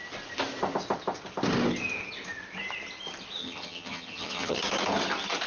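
Quails in a wood-chip pen giving short, soft chirping calls amid rustling and scratching, with a loud thump about two seconds in and a burst of scuffling near the end.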